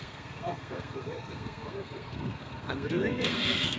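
A vehicle engine running steadily at low speed, with voices in the background and a short hiss near the end.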